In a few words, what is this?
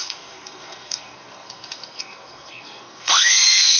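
cutoff tool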